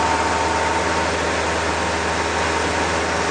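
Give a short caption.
Dirt Devil Platinum 1000 bagged upright vacuum cleaner switched on.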